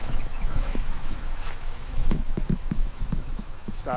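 Wind rumbling on the microphone, with a series of irregular knocks and bumps from the camera being handled and swung around, several of them close together about two and a half seconds in.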